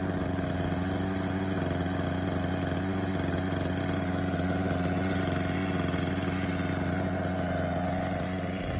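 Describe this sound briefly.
Raptor 30 RC helicopter's small two-stroke glow (nitro) engine idling steadily while being run in on the ground, main rotor not yet turning.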